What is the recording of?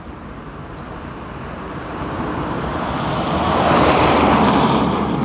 Soundscapes > Urban
voice 3 14-11-2025 car
Car, CarInTampere, vehicle